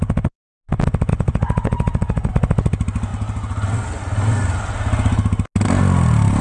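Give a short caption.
TVS Apache RTR 160 2V BS6 single-cylinder engine running steadily with an even, rapid exhaust beat.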